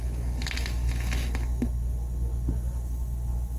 Sound effects > Objects / House appliances
COMPhono-Samsung Galaxy Smartphone Vinyl Record, Stop, Needle Up Nicholas Judy TDC
A vinyl record stops and needle up.
needle, Phone-recording, record, stop, up, vinyl